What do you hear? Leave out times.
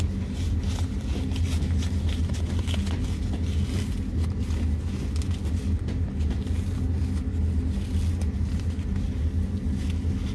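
Steady low rumble of a moving car heard inside the cabin, with scattered light clicks and rustles throughout.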